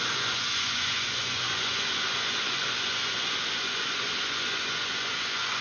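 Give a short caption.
Nitrogen holding charge hissing out of a Cooper & Hunter mini-split indoor unit's refrigerant line as the flare cap is loosened.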